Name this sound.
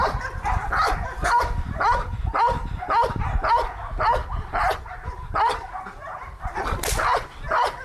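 dog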